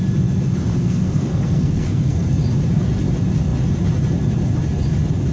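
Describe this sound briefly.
Cabin sound of a Siemens Avenio low-floor tram on the move: a steady low rumble of wheels on rail and running gear.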